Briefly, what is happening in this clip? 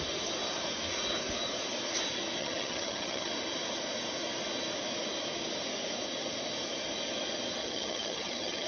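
Electric air blower running steadily, forcing air through a hose into a large vinyl inflatable.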